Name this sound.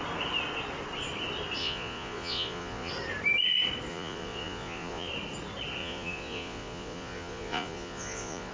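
bird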